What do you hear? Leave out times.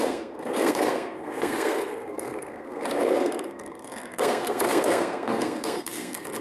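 Thin clear plastic blister tray crinkling and crackling as it is handled and pried open by hand, in uneven waves of crackles and clicks.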